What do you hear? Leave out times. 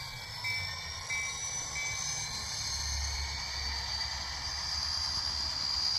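Bachmann N scale GP40 model diesel's onboard sound running as the locomotive pulls away: the diesel engine sound with a high whine that rises and falls.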